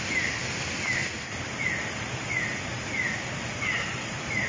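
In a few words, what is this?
animal call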